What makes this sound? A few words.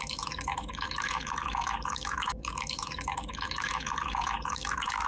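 pouring liquid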